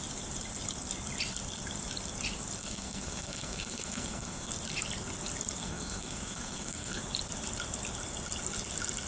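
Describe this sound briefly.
Rainstick standing upright, its filling trickling down inside as a faint, steady patter of many tiny ticks, like light rain.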